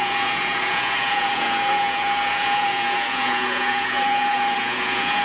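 Stick vacuum cleaner running steadily as it is pushed over carpet, a constant rushing of air with a high, even whine over it.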